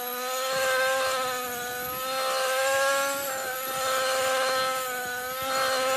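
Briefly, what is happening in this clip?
Husqvarna 128R two-stroke petrol brushcutter running at high throttle and cutting.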